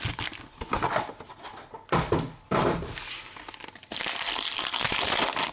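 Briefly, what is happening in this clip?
Foil trading-card pack wrappers being torn open and crinkled by hand.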